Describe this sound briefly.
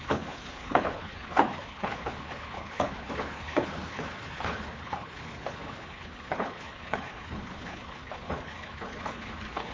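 Steel tubes of a modular rosette scaffold clanking and knocking as uprights and ledgers are handled and fitted together.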